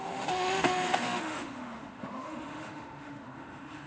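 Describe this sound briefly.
Two drift cars' engines at high revs in a tandem slide, their pitch rising and falling with the throttle, over squealing tyres.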